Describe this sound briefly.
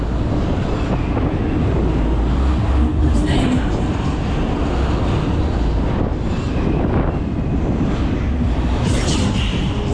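Heavy wind rush and low buffeting on the microphone riding a booster ride's rotating arm.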